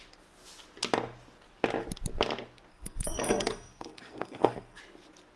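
Plastic spring clamps being unclipped from a knife handle and set down on a hard worktable: a series of sharp clacks and knocks, the last one near the end. A brief high ringing note sounds about three seconds in.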